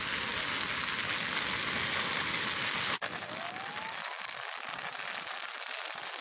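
Wheat field burning: a dense crackling hiss of fire. A cut about three seconds in drops it to quieter crackling, with a few faint rising tones over it.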